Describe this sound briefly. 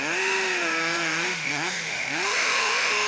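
Husqvarna 572XP two-stroke chainsaw revving up and down in quick repeated cuts while limbing a felled trunk, its pitch rising and falling with each cut.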